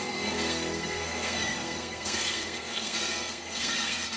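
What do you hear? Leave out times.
Benchtop table saw running with a steady high whine while it trims the edge of a pallet-wood disc, which is turned by hand on a circle-cutting sled. Cutting noise rises and falls several times as the wood is fed past the blade.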